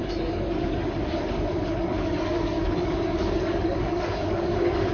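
Subway train running, heard from inside the passenger car: a loud, steady rumbling drone with a constant hum.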